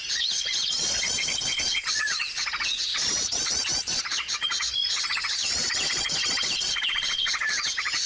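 Many small birds chirping and calling together: fast twittering phrases that repeat every second or two, over a high, steady whistled note that comes and goes several times.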